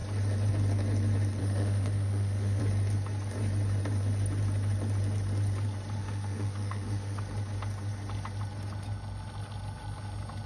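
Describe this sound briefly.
Small metal lathe running steadily, turning brass stock, with a steady low motor hum and a high whine.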